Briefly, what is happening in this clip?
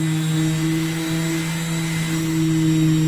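Random orbital sander running steadily, wet-sanding a car hood's paint to level the high spots left by dent-repair punches: an even hum with a hiss over it.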